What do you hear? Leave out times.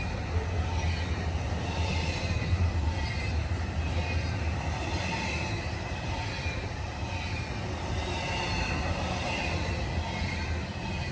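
Norfolk Southern freight train rolling past.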